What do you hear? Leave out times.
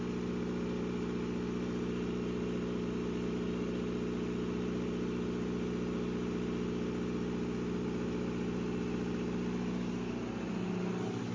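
Diesel standby generator set running at a steady speed, a constant engine hum with strong even tones.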